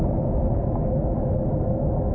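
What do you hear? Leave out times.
Steady wind and road noise from riding a bicycle, a loud low rumble on the microphone with a constant hum above it.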